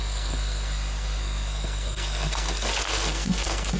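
A steady insect drone with faint regular chirps. About halfway through, it gives way to a palm frond and leaves rustling and crackling as they are laid over a pit trap.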